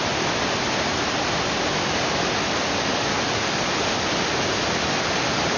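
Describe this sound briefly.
Small forest waterfalls and cascades pouring over rocks.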